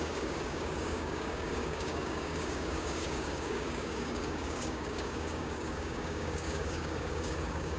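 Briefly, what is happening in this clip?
Box fan running steadily at speed, with a low motor hum, blowing air into a large plastic-sheeting inflatable as it fills, the plastic rustling.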